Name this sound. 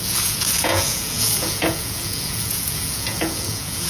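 kitchen utensils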